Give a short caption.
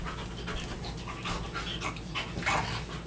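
Large shaggy dog panting in short, uneven breaths at close range.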